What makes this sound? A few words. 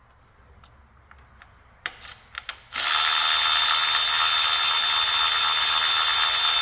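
power tool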